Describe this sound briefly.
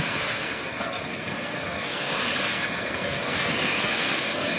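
1860s open-cab steam locomotive working slowly, its exhaust beats coming at an even pace.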